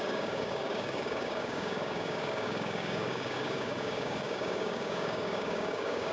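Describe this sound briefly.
Sikorsky CH-53K King Stallion heavy-lift helicopter hovering low, its three turboshaft engines and big rotor making a steady whine of several high tones over a broad rush.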